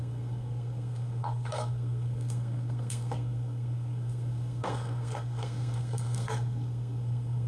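Scattered light plastic clicks and taps as a toddler handles remote controls, irregular, with one sharper knock about four and a half seconds in, over a steady low hum.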